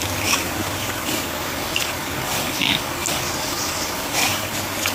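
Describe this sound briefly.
Wild boars rooting and eating food scraps from bare ground: faint, scattered crunches and clicks of chewing.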